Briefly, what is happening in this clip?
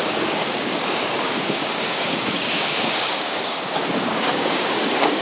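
Stormy sea surf: choppy waves washing and breaking against concrete breakwaters, with wind buffeting the microphone.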